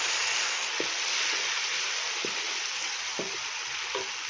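Chopped tomatoes and green chillies sizzling in hot oil with fried onions, stirred with a wooden spoon in an aluminium pot. A few light spoon knocks stand out, and the sizzle softens slowly.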